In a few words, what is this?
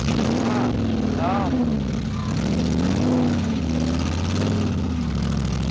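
jeep engine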